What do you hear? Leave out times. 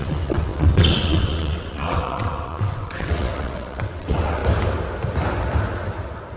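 Handball training in a large echoing sports hall: running footfalls on the wooden floor and irregular thuds of the handball, with faint voices.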